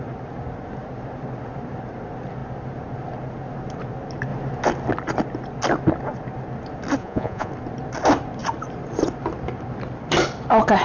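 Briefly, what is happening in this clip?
Drinking water from a large plastic water jug through its spout.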